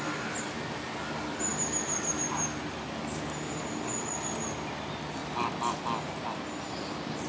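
Waterbird calling: a quick run of about four short nasal calls a little past the middle. Thin high-pitched whistles of about half a second sound several times, over a steady low hum.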